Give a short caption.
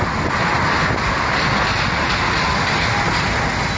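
R68 subway train running past on an elevated steel track: a steady rumble with the wheels clicking over rail joints.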